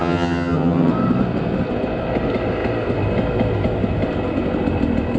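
Dirt bike engine revving up as the bike pulls away, then running steadily along the trail, heard up close from the rider's own bike.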